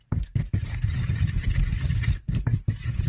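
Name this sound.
mortar and pestle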